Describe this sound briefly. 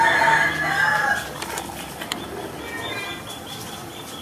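Cloth rustling and soft handling noises as a baby monkey in a towel is dressed.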